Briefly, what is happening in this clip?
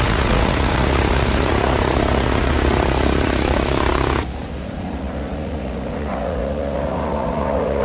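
Propeller aircraft piston engine droning steadily.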